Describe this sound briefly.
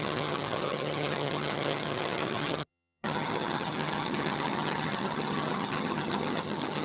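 A tractor-mounted Balkar B-525 combine harvester on a John Deere 5075E tractor running under load while cutting and threshing paddy. The engine and the threshing machinery make a loud, steady mechanical noise.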